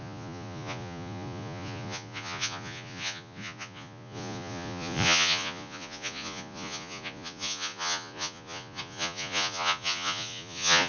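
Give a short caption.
Crinkling and crackling of a foil snack pouch being handled and torn open.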